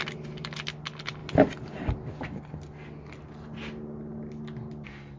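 A small foil packet of Tannerite catalyst powder crinkling and rustling as it is handled and emptied into a plastic jar of the mix, with a sharp tap about one and a half seconds in. A steady low hum runs underneath.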